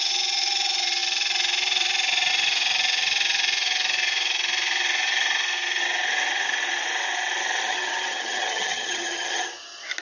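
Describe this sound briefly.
Hollowing tool cutting inside a spinning end-grain wooden box blank on a wood lathe.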